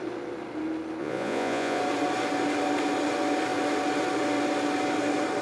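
Countertop blender running, blending masa harina into chicken broth. The motor hums at a lower speed, rises in pitch about a second in, then holds steady at the higher speed.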